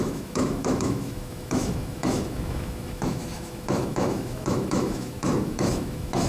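A stylus writing on an interactive whiteboard screen, making irregular short taps and scrapes as the strokes of words are written.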